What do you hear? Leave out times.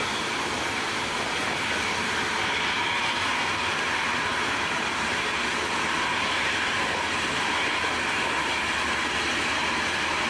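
Airbus A350-900's Rolls-Royce Trent XWB engines running at taxi power: a loud, steady rushing hiss with a faint whine.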